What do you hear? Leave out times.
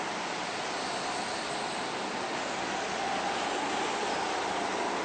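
Go-karts running laps.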